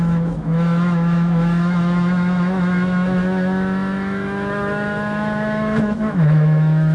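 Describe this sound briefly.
Race car engine running hard, heard on board, its pitch climbing slowly as it pulls through the gears.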